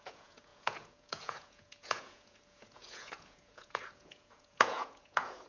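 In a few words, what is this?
spoon in pan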